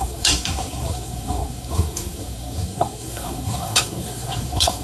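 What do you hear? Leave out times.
Raw green beans being pushed down into a glass canning jar through a plastic funnel: faint crunches and small clicks of beans and fingers against the glass and funnel.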